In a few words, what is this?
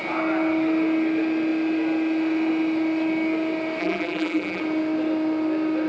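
machine hum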